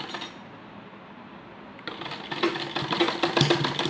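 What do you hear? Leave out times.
Domestic sewing machine stitching in two runs.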